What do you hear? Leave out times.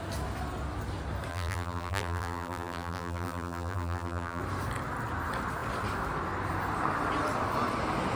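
City street ambience: a steady low traffic rumble with indistinct voices and a few light clicks.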